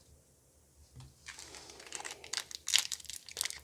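Foil Pokémon booster pack wrapper crinkling in the hands and being torn open at the top, a dense run of crackles starting about one and a half seconds in.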